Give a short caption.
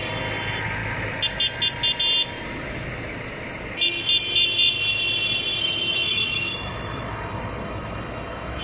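A convoy of farm tractors rolling past with engines running and horns honking again and again: some long held blasts and several quick runs of short toots.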